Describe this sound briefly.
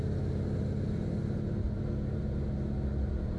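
1970 Chevy C50 dump truck's engine running steadily at road speed, heard from inside the cab as a low drone.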